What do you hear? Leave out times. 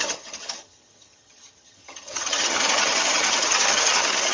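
Electric sewing machine stitching a seam through two layers of cotton quilting fabric, running in two spells.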